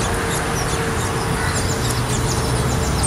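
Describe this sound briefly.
Birdsong ambience: several small birds chirping and singing, scattered short calls throughout, over a steady low rumble.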